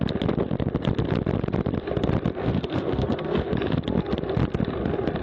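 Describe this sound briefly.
Cyclocross bike and its mounted camera rattling and knocking as the bike bounces over a bumpy grass course, with rapid irregular clatter over a steady rush of tyre and wind noise.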